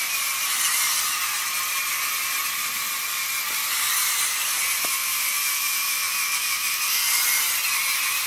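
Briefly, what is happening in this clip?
VEX EDR robot's electric drive motors and gears whirring steadily as the robot makes a series of 180-degree turns under PID heading control.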